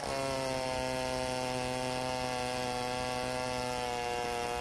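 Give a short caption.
Two-stroke chainsaw ripping lengthwise through a mahogany log, running steadily at high revs under load.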